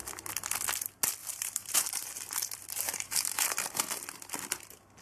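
Foil wrapper of a trading-card packet being torn open and crinkled, a dense crackling rustle that dies down about four and a half seconds in as the cards come out.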